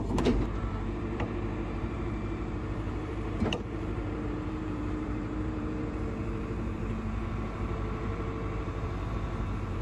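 Caterpillar 312D2 GC excavator's diesel engine running steadily, with sharp metallic clanks about half a second in and again about three and a half seconds in. The sound cuts off abruptly near the end.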